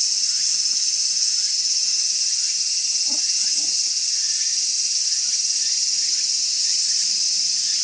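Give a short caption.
Steady, high-pitched shrilling of a dense insect chorus that does not let up, with a few faint soft sounds underneath.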